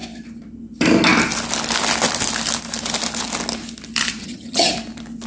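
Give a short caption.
Plastic cookie packaging crinkling while Maria cookies are handled and dropped into a small plastic food-processor bowl, with light clicks and clinks.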